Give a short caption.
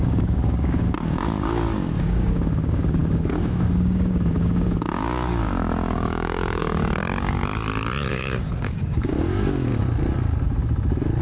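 Dirt bike engines running.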